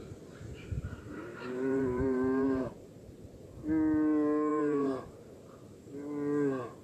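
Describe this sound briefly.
Young brown bear calling.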